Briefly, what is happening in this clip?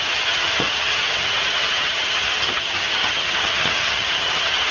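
Minced beef and onions sizzling steadily as they brown in a frying pan.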